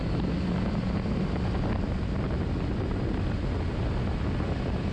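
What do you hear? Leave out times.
Kawasaki Z900RS Cafe's inline-four engine running on the move, under heavy wind noise on the microphone.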